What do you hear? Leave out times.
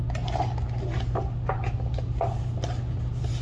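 Book pages being turned and handled: a series of short paper rustles and light taps, over a steady low hum.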